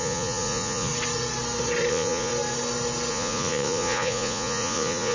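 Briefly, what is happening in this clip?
KitchenAid 9-speed hand mixer running steadily, its wire beaters beating crumbly dough in a bowl, with scattered short clicks.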